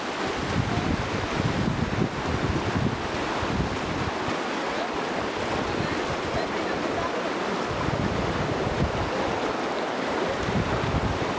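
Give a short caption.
Muddy floodwater rushing and churning across a road: a steady, loud rush of turbulent water.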